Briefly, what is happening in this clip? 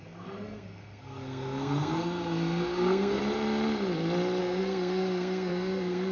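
Diesel pickup trucks at full throttle dragging a truck-pull weight-transfer sled.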